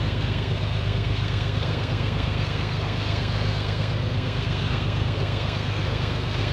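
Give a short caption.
Tour boat's engine running steadily with a low, even drone, under a rushing wash of wind and water noise as the boat moves along.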